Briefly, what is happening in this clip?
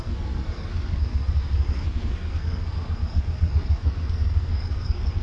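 Amtrak Southwest Chief's bi-level Superliner cars rolling out of the station.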